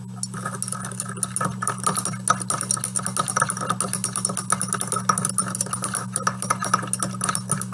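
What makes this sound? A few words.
stirring rod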